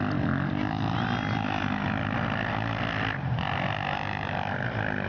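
Dirt bike engines running, a steady drone.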